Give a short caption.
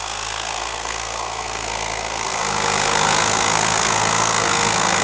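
Someca 715 TD tractor's diesel engine running steadily while pulling a tillage implement across a field.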